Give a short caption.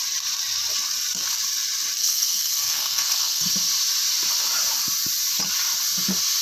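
Keema (minced meat) with chopped tomatoes and green chillies sizzling steadily in a frying pan as it is stirred, with repeated scrapes and taps of a slotted spatula against the pan.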